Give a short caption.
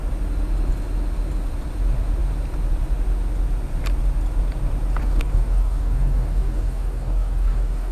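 Steady low rumble of a car being driven, engine and tyre noise heard from inside the cabin.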